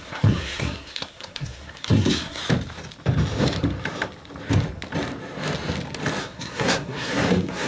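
Wooden window frame knocking and bumping against the log wall as it is lifted and pushed into its opening, a series of irregular wooden thuds and knocks.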